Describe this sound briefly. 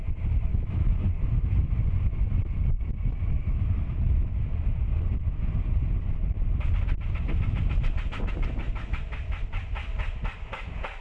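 Wind rushing over a helmet microphone as a Honda CBF1000 is ridden.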